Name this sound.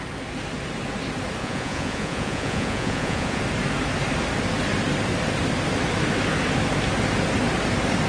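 applause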